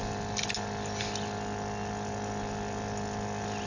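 A steady low mechanical hum with two sharp clicks a little over half a second in, and a fainter click soon after.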